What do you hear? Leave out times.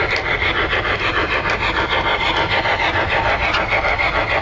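Steam exhaust chuffing from the Proto-Sound 3.0 sound decoder in an MTH HO scale PRR 2-8-2 Light Mikado locomotive: rapid, even chuffing that runs together at a steady level as the engine moves along.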